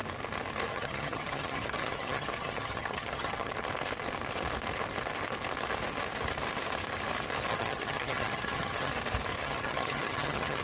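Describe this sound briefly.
Steady heavy rain falling on grass and ground.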